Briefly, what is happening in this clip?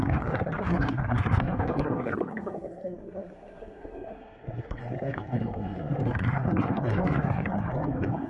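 Scuba diver breathing through a regulator underwater.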